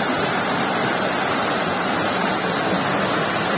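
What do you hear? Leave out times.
Waterfall's rushing water: a steady, even noise.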